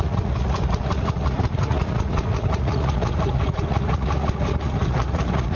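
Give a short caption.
Landini Bufalo tractor's single-cylinder two-stroke hot-bulb engine running steadily, its firing strokes coming as even, separate beats.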